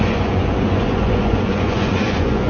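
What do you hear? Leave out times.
Peanut frying and seasoning line running: a steady mechanical hum and rumble with irregular rattling from the metal conveyors and the peanuts moving over them.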